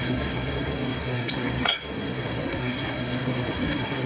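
Eating sounds from spicy beef bone marrow: scattered small clicks of biting and a metal spoon working inside the bone, with one sharp clink about two seconds in. A steady low hum runs underneath.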